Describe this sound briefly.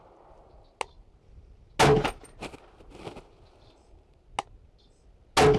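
Daniel Defense DD5V2 semi-automatic .308 rifle firing a string of single aimed shots, five in all.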